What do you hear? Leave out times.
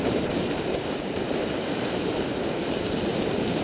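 Rushing wind on the microphone of a handlebar-mounted camera on a bicycle riding along a paved lane, growing steadily louder as the bike picks up speed.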